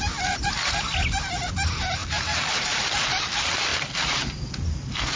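Lesser coucal chicks begging at the nest: rapid, repeated squeaky calls, about four a second, that stop a little over one and a half seconds in. A rustle of dry grass follows as the adult moves off the nest.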